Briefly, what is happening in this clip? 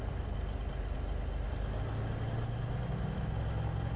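Engine of a vintage Peterbilt 352 cabover semi, heard from inside the cab as it drives: a steady, heavy low drone.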